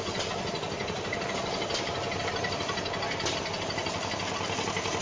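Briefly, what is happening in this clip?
Vintage truck's engine running with a rapid, even chugging, a few sharper clicks standing out.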